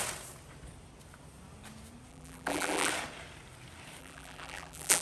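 A plastic shovel scooping loose grain feed off a concrete floor and tipping it into a plastic wheelbarrow. There is a brief rattling pour at the start, a loud half-second scrape about three seconds in, and a single sharp knock near the end.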